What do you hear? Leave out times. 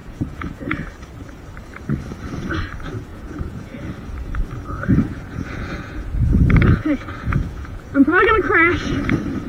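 Footsteps crunching through snow, with bumps and rustling from handling a plastic sled, picked up close on a body-worn action camera's microphone.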